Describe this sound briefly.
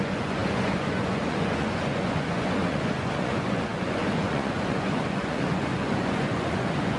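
Steady rushing of river water pouring over the low rock steps and rapids of the Low Force waterfall, a loud, even noise that starts abruptly.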